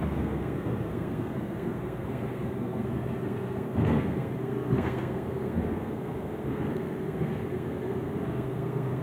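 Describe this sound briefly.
New Flyer transit bus under way, heard from inside the cabin: a steady drone of the drivetrain and road noise.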